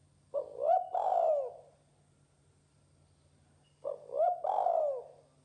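Spotted dove cooing twice, about three and a half seconds apart. Each phrase is a short note, a rising note and a longer falling note.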